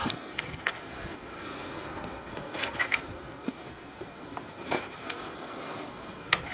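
A steel pry bar clanking and scraping against the cast-iron bell housing as it is levered off the engine's alignment dowels. There are several sharp knocks about two and a half seconds in and a cluster near the end, over a steady rush of wind on the microphone.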